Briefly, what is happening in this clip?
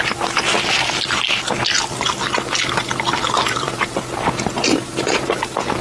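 Close-miked eating sounds: a person biting and chewing skewered food from a tray of chili oil, a dense run of small mouth clicks and smacks.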